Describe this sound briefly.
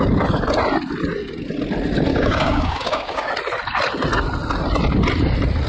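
Giant Reign E+ electric mountain bike riding down a rough enduro trail: tyres rumbling over the ground and the bike rattling.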